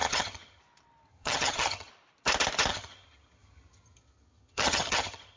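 MP5-clone carbine with a binary trigger firing four quick strings of shots, each about half a second long with several rapid shots, separated by short pauses. The binary trigger fires one round on the pull and one on the release.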